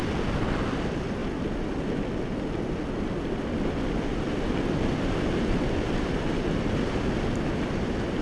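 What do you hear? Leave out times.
Airflow of a paraglider in flight buffeting an action camera's microphone: a steady, loud low rumble of wind noise.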